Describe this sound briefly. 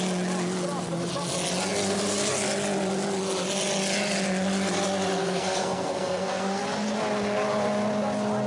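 A pack of stock-bodied autocross cars racing on a dirt track, several engines overlapping and revving up and down in pitch as the drivers accelerate and lift through the corners.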